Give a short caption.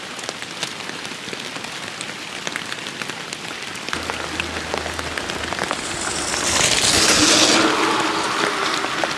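Steady rain pattering, an even hiss full of fine drop clicks.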